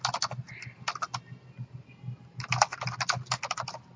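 Typing on a computer keyboard: a quick run of keystrokes at the start, a few single keys about a second in, and a longer, faster run from about two and a half seconds in. A faint low hum runs underneath.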